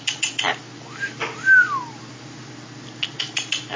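Blue-fronted Amazon parrot making a quick run of sharp clicks, a short whistle that rises and falls, then a second run of clicks about three seconds in.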